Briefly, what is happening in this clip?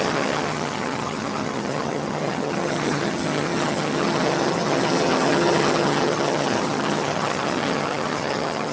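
Ocean surf.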